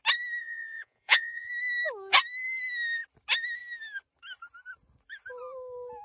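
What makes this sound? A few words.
dog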